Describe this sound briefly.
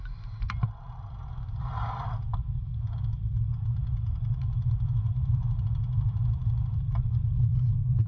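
Wind rushing over a bicycle-mounted camera's microphone, with road noise from a bicycle riding on pavement: a loud, steady low rumble with a few faint clicks.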